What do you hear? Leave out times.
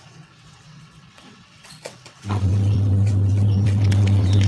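A metal spoon scraping and clicking against an aluminium bowl while stirring dry flour, sugar and salt.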